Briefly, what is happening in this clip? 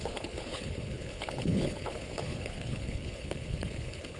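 Footsteps running through dry fallen leaves.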